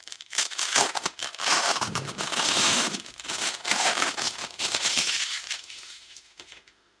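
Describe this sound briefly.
A trading-card deck's wrapping being torn open and crinkled by hand: a few light handling clicks.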